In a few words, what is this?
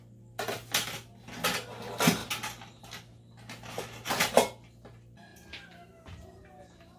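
dishes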